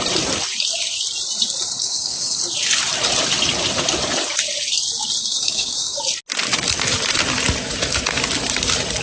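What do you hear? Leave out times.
Dried corn kernels being shelled by hand off the cob, pattering and rattling into a woven bamboo tray as a dense run of small clicks.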